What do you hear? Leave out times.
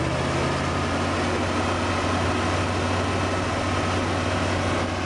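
Engine of a 1973 International Paystar 5000 pressure digger truck running steadily.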